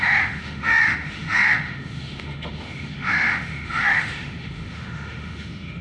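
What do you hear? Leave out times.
Crow cawing.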